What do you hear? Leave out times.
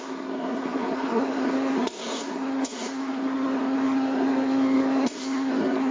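Gravity-feed automotive paint spray gun hissing in short bursts as the trigger is pulled and released over car body moldings.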